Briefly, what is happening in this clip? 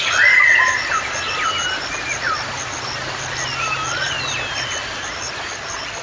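Many birds chirping and calling over one another in a natural chorus, short rising and falling notes in quick succession, over a fast, even high-pitched pulsing.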